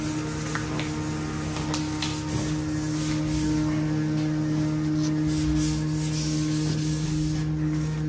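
A steady low hum with two unchanging tones, over soft rustling and light snaps of disposable gloves being pulled onto the hands.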